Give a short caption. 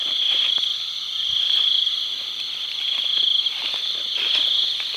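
A steady, high-pitched chorus of night insects chirring.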